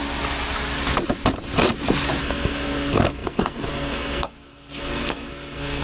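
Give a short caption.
Steady hum of a shop fan, with scattered light clicks and taps from small carburetor parts being handled on a workbench.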